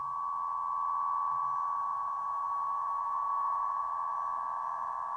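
Strings of a 104-inch Aeolian wind harp sounding in the wind: several steady, high tones close together, swelling louder through the middle and easing off toward the end.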